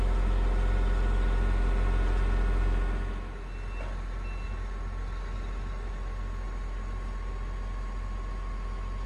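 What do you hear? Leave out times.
Fassi F660 truck-mounted loader crane under power: the truck engine runs at raised revs driving the hydraulic pump, with a steady hydraulic whine.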